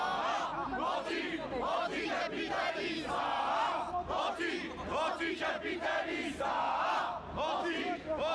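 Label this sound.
crowd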